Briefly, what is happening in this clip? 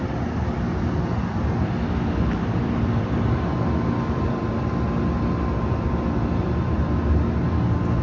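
Outdoor street ambience.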